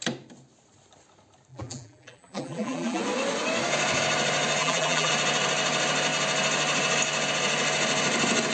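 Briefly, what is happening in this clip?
A WM210V benchtop metal lathe: a few knocks and clicks.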